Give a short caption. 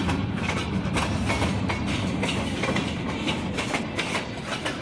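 Freight cars of a mixed freight train rolling past close by: a steady rumble of steel wheels on the rails, with many short clicks and clanks as the wheels pass over the track.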